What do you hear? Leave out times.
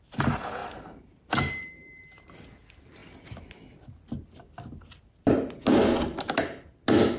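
Hand work on chainsaw parts on a wooden workbench: scattered clicks, knocks and rubbing from parts and tools being handled and set down.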